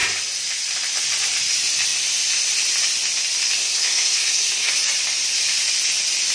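Stovetop pressure cooker venting steam through its valve in a steady hiss as the pressure is let out before the lid is opened.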